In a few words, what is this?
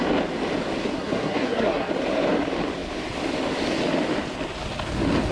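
snowboard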